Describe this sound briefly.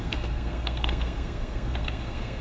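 Computer keyboard being typed on: a handful of separate keystrokes at an uneven pace, over a steady low hum.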